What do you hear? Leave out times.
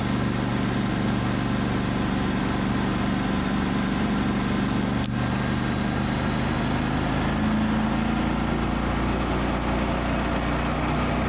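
Small boat motor running at a steady cruising speed, with the hum of water spray along the hull.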